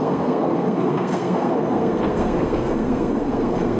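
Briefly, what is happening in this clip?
Electric commuter train on a curve, its wheels squealing in high steady tones that grow louder.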